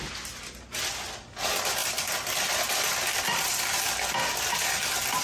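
Parchment paper crinkling and rustling as it is pressed and folded into a glass loaf pan, starting about one and a half seconds in, with a few sharper crackles along the way.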